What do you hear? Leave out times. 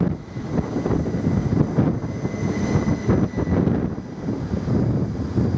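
Class 333 electric multiple units on the line, running close by.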